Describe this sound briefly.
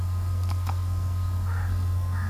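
Steady low electrical hum with a faint high whine, the constant noise floor of a desktop microphone recording.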